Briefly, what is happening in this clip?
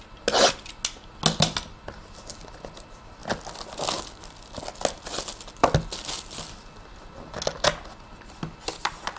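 Trading card packs and cards being handled.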